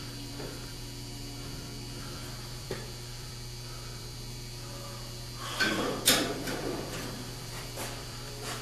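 Steady low electrical hum. About five and a half seconds in comes a brief rustle of handling with one sharp click.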